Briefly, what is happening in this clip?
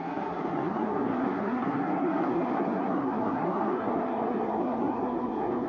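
WestJet Boeing 737 taxiing.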